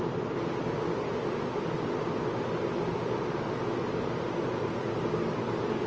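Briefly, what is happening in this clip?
Steady low background noise, room tone with a faint hum, unchanging throughout and with no distinct sounds in it.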